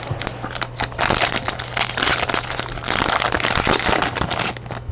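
A trading card pack's foil wrapper crinkling and tearing as it is ripped open, in a dense crackle that comes and goes for about five seconds. Near the end there is one sharp snap.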